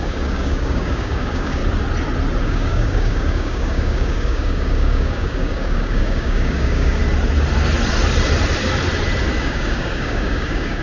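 Road traffic rumbling steadily, with a brief hiss about seven and a half seconds in.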